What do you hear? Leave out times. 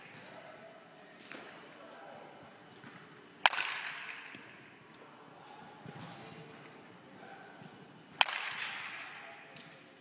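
Baseball bat striking pitched balls.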